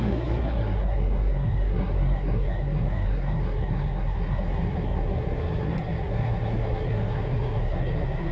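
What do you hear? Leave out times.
Jabiru light aircraft's engine and propeller running steadily at run-up power, heard inside the cockpit.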